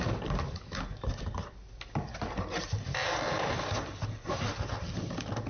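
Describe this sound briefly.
A cardboard box of plastic-wrapped vinyl and fabric rolls being handled and rummaged through: rustling with scattered knocks and taps.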